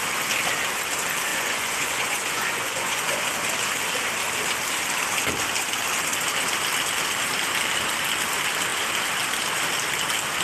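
Heavy rain falling steadily on leaves and a paved street, an even, unbroken hiss.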